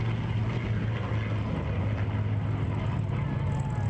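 Piston-engined WWII fighters, a P-38 Lightning and a P-51 Mustang among them, flying past in formation: a steady engine drone with a deep, even hum.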